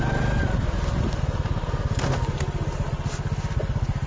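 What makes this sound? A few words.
motorcycle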